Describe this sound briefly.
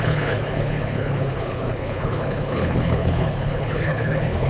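Motorcycle engine running at low revs, a steady low hum that rises and falls a little, over road and traffic noise as the bike creeps through slow traffic.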